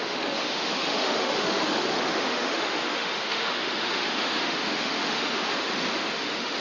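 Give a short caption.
Ocean surf: a steady wash of breaking waves.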